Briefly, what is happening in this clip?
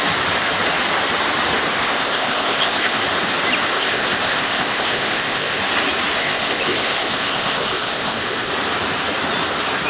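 Steady rushing of a forest stream and small waterfall, with a few faint short high chirps here and there.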